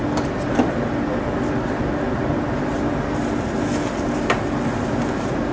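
A truck engine idling steadily, with a few sharp clicks from the cab door: two close together near the start and one more about four seconds in.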